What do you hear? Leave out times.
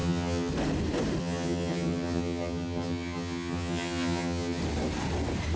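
Freight train of covered hopper cars rolling past at close range: a steady heavy rumble of wheels on rail, with clicks as the wheels cross rail joints.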